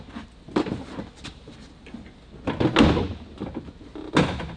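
Porsche 718 Cayman GT4 rear bumper cover knocking and clicking against the car body as it is pushed into place: a few sharp clunks, the loudest about three seconds in and another about a second and a half later.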